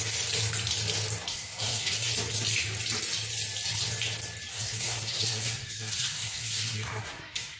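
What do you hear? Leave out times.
Kitchen tap running into a stainless steel sink, the water splashing over a hand held under the stream.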